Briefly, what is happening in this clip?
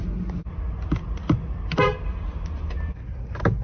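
Car horns tapped in many short toots, one after another.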